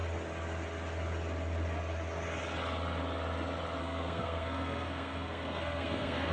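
A truck's engine running steadily as the truck drives through deep floodwater, a constant low hum under the rush of water churned up along its side.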